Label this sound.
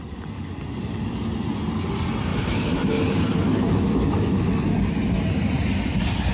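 streetcar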